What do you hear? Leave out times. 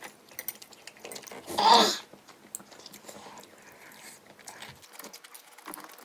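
Close-up eating sounds: chewing and many small mouth and utensil clicks.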